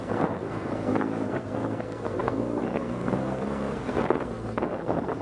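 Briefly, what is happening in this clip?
BMW R 1200 GS Adventure's boxer-twin engine running under way on a rough gravel track, its pitch wavering with the throttle, with wind rushing over the microphone and frequent knocks and rattles from the bumpy surface.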